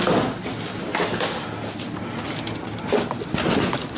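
Large cardboard shipping box being cut and pulled open by hand: irregular short scrapes, rustles and knocks of cardboard and packing tape, the loudest near the start and about three seconds in.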